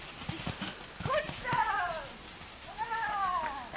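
Hoofbeats of a pony cantering on a sand arena, with an animal giving two drawn-out calls, each about a second long, rising and then falling in pitch.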